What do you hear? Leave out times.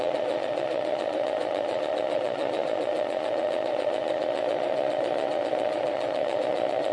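Bernette 05 Academy heavy-duty mechanical sewing machine stitching free-motion with the feed dogs dropped, running at a steady, even speed.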